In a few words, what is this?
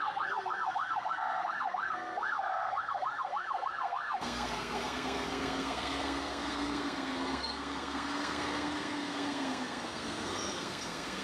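siren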